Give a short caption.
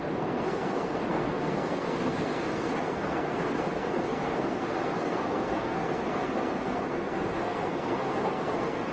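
Vintage R33/R36 subway cars passing through a station at speed without stopping, their wheels and running gear rumbling and clattering steadily.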